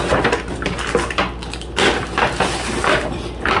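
Paper gift bags rustling and crinkling as they are handled, with a few sharp crackles, the loudest about halfway through.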